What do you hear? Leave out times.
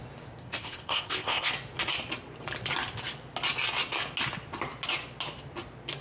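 Green plastic utensil tapping and scraping in a plastic canning funnel set on a glass mason jar, pushing chicken and mushroom pieces down into the jar: a run of irregular short clicks and scrapes.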